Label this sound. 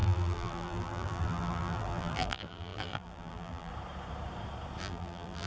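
car engine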